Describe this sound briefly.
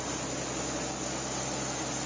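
Fishing boat's engine running steadily, a constant low drone with a thin high whine above it.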